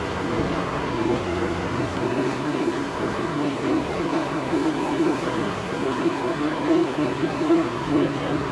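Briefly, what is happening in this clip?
Zamboni ice resurfacer running with a steady engine hum.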